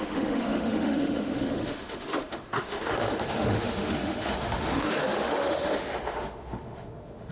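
Skateboard wheels rolling over rough asphalt, with several sharp clacks of the board about one and a half to two and a half seconds in and a louder rush of wheel noise about four and a half seconds in.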